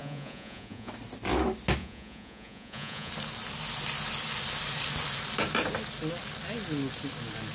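A few knocks, then, about three seconds in, a steady sizzle starts suddenly: eggs, tomatoes and sausage slices frying in a pan.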